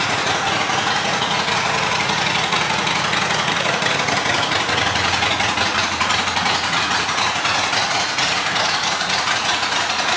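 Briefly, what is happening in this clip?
Harley-Davidson Forty-Eight's 1200 cc air-cooled V-twin, fitted with Vance & Hines pipes, being started. A few sharp clicks and a short hum come first.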